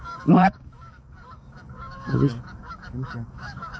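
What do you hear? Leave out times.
Canada geese honking.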